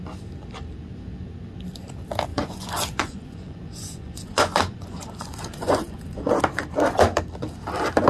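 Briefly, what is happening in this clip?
Plastic shrink wrap being picked at, torn and peeled off a Blu-ray case: scattered sharp clicks and short crackles.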